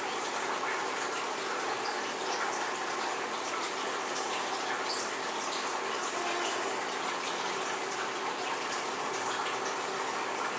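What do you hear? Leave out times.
Steady, even background hiss with a faint low hum, like air or a fan running, and no other clear sound.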